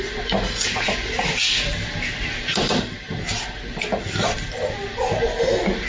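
A plastic ladle stirring thick custard batter in an aluminium pot, with soft scraping and scattered light knocks of the ladle against the pot; the sharpest knock falls about halfway through.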